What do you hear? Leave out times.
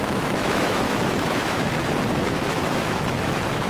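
Freefall wind rushing over a skydiving camera's microphone: a steady rush of air that swells slightly now and then.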